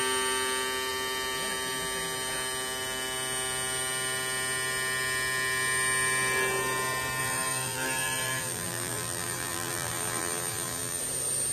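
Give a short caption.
Glass CNC milling machine's spindle running steadily as its water-cooled tool mills the edge of a circular cutout in a glass sheet: a low hum with a whine of several steady higher tones.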